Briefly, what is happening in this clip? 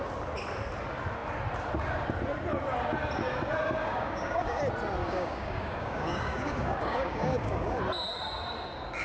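Live basketball game sound in a school gymnasium: a steady din of indistinct crowd voices and shouting, with a basketball bouncing on the court.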